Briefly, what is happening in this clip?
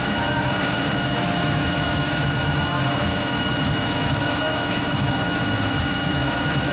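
CNC lathe turning a brass workpiece: a steady high-pitched spindle whine over the noise of the cut.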